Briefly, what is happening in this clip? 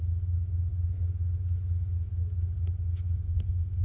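A steady low rumble throughout.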